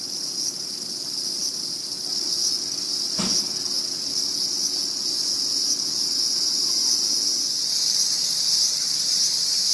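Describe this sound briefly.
Steady, high-pitched chorus of insects buzzing continuously.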